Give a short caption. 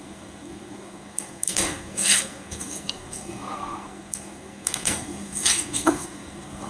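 Small neodymium magnet balls clicking as they snap together under the fingers. The clicks come in scattered groups, some in quick pairs and triples, with softer rubbing and rolling of the balls between them.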